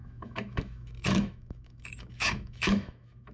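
Cordless impact driver running in three short bursts, tightening down the screws of a gas strut's mounting bracket into a plywood panel.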